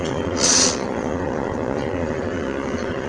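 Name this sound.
surgical instruments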